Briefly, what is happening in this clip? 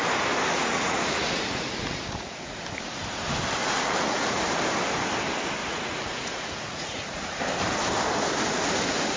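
Sea surf breaking on a sandy beach.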